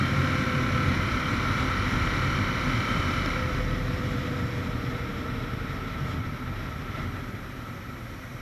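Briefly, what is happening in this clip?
Aprilia RSV 1000 R's 60° V-twin engine running under way, heard from onboard with wind rushing over the microphone.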